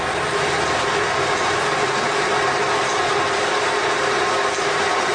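Loud, steady mechanical clatter from a running machine.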